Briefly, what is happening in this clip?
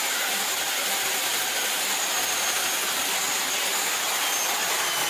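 Chainsaw cutting into a wooden log, a dense steady whine-and-rasp.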